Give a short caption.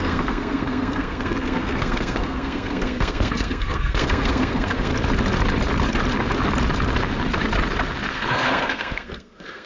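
Mountain bike riding fast down a dirt trail: heavy wind rush on the microphone with tyres on dirt and a constant rattle of small knocks from the bike.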